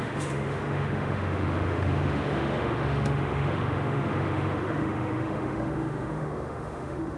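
A steady low rumble with a hum in it, swelling slightly through the middle and easing off near the end.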